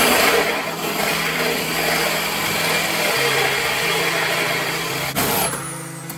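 Corded electric drill running under load, boring through wood, then stopping about five seconds in.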